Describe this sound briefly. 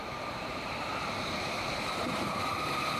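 Class 745 Stadler FLIRT electric multiple unit slowing as it comes into the station.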